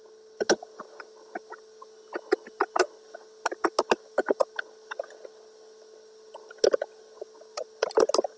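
Clicking of computer keyboard keys and a mouse while a spreadsheet formula is typed, in irregular clusters of sharp clicks, over a faint steady hum.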